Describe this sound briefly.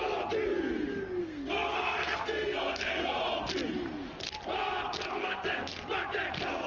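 All Blacks rugby team performing the haka: a group of men chanting and shouting in unison, with sharp slaps breaking in all through, over the noise of a large stadium crowd.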